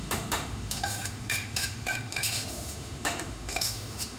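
A metal spoon clinking and scraping against a steel bowl and an aluminium pot as soaked sabudana (sago pearls) is knocked out into the pot: a dozen or so sharp, irregular clinks, each with a brief metallic ring.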